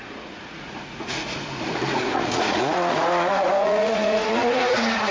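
Rally car's engine approaching at speed, growing louder and revving up hard, with a brief drop in revs about five seconds in, as at a gear change or lift.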